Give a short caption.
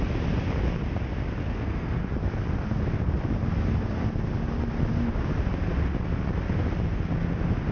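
Rally car at speed on a gravel road, heard from a camera outside the car: heavy wind buffeting on the microphone over steady tyre and gravel noise, with the engine note showing faintly now and then.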